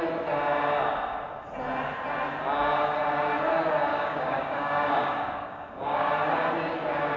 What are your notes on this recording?
Bangkok, a ceremony in the Wat Suthat Temple.